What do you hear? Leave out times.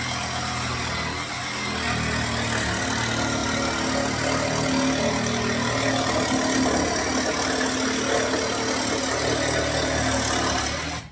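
Makita cordless jigsaw cutting through a chipboard laminate worktop.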